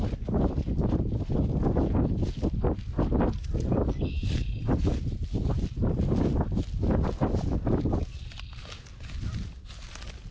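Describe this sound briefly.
Footsteps crunching through dry grass and field stubble, over a heavy low rumble of wind on the microphone.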